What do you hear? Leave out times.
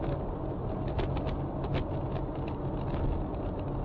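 Steady engine and road noise inside a moving car, picked up by a dash camera, with a low hum and scattered small clicks and rattles.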